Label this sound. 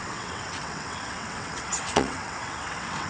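insects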